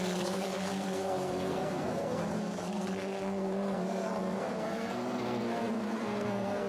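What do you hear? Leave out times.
Engines of several standard-class autocross cars racing together on a dirt track, rising and falling in pitch as the drivers accelerate and lift through the corners.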